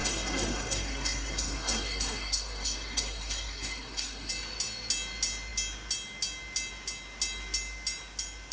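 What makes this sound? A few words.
crossing bell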